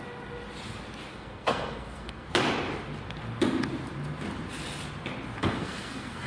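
Several separate sharp thuds or knocks, a second or two apart, over a steady low background noise.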